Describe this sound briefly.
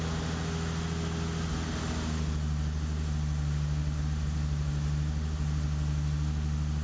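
BMW M20B28 2.8-litre inline-six, running on M50 engine management, idling steadily on its first startup after the build.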